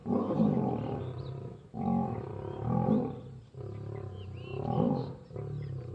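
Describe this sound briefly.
Two Asiatic lions fighting.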